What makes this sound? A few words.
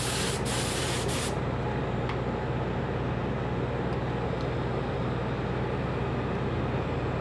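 spray gun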